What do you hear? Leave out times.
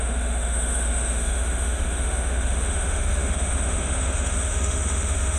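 New Holland L85 tractor's turbo-diesel engine running steadily under load while driving a PTO-powered two-stage snowblower through wet snow: a continuous deep drone with the blower's whir.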